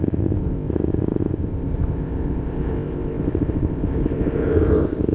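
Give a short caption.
Motorcycle engine running under way at low road speed, its note dipping briefly several times as the throttle eases.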